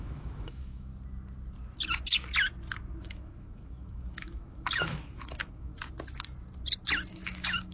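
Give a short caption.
Eurasian tree sparrows pecking and cracking seeds in a wooden feeder tray: an irregular scatter of sharp clicks and crunches.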